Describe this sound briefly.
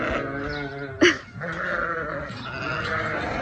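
A flock of sheep bleating, many calls overlapping one another throughout.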